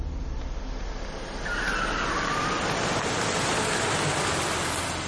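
A car pulling away and driving off, its engine and tyre noise swelling and then easing off, with a short squeal of tyres about one and a half seconds in.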